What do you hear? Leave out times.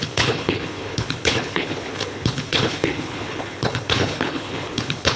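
Consumer firework battery (cake) firing shot after shot.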